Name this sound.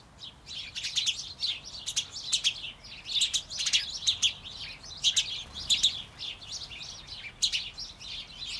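sparrow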